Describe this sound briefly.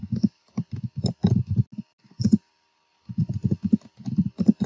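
Typing on a computer keyboard: quick runs of keystrokes broken by short pauses.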